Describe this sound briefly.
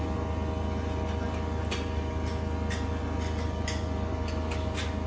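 Steady hum of restaurant kitchen equipment.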